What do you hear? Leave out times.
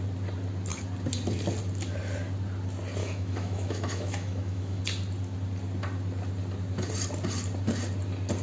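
Fingers scraping and tapping on a steel plate while mixing food by hand, with scattered small clicks and chewing, over a steady low hum.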